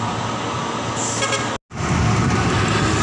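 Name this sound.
truck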